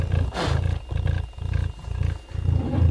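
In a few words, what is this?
subwoofer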